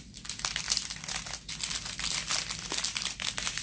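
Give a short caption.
Small clear plastic packets of diamond-painting drills crinkling as they are handled.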